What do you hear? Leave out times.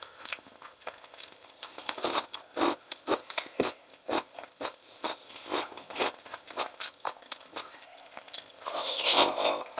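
Close-miked eating of oyster and maesaengi noodle soup.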